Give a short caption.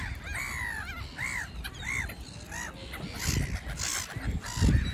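A flock of black-headed gulls calling.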